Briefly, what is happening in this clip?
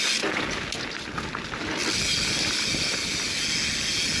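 Mountain bike riding fast down a dirt singletrack: tyres rolling over dirt and the bike rattling, under a steady rushing hiss.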